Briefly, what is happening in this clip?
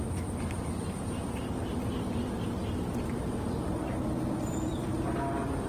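Cats eating dry kibble from a foam tray, with faint crunching and small clicks over a steady low background rumble.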